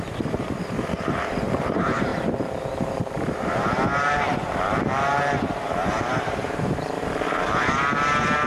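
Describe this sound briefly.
A small aircraft engine droning.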